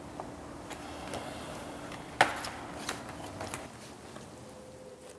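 Papers and a pocket folder being handled and leafed through, with scattered light taps and one sharp snap about two and a half seconds in, over a faint steady hum; the handling fades out near the end.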